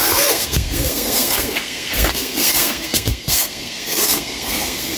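A hand brushing and patting over a cloth convertible top, giving an irregular rustling hiss, with wind buffeting the microphone now and then.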